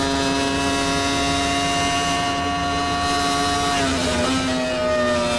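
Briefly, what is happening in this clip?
Benetton B198's Judd V10 racing engine running at steady revs.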